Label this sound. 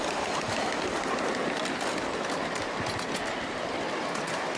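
miniature train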